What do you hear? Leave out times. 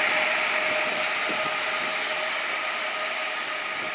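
Pesa Elf EN76 electric multiple unit arriving along the platform.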